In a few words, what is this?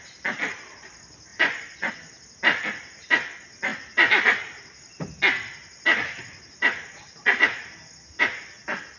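insect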